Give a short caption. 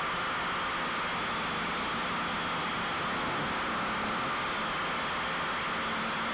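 Small toy quadcopter's motors and propellers heard from its own onboard camera: a loud, steady buzzing whir over a dense hiss. The pitch wavers up and down as the motors speed up and slow down in flight.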